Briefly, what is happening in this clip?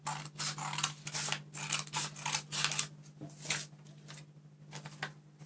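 A sheet of paper being folded, rubbed and creased by hand on a wooden tabletop, rustling.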